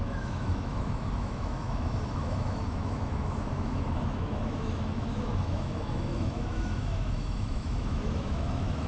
Alfaro, Obregon, León, Gto., Mexico - Pequeña plaza en la colonia Obregón.
Small plaza in neighborhood Obregon.
I made this recording on February 15, 2020, at 2:27 p.m.
I used a Tascam DR-05X with its built-in microphones and a Tascam WS-11 windshield.
Original Recording:
Type: Stereo
Pequeña plaza en la colonia Obregón.
Esta grabación la hice el 15 de febrero 2020 a las 14:27 horas.